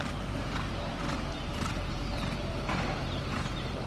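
A horse's hoofbeats on a dirt arena as it canters, irregular thuds about every half second over a steady low background noise.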